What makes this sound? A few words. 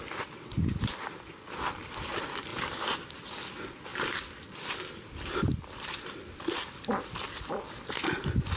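parakeet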